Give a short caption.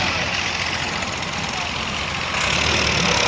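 Tractor diesel engine running steadily under load as it pushes earth with a front blade.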